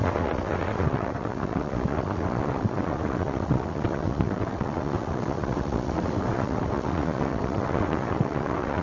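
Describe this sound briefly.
Steady rushing noise on a moving boat: wind buffeting the microphone over the boat's motor and the water.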